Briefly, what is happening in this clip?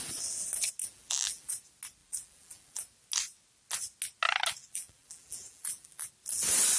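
Budgerigar's soft chatter to its toy.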